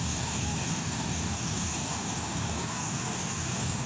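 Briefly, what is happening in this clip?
Kartar 4000 combine harvester running steadily while cutting wheat: an even, low engine drone with a steady hiss of the working machinery above it.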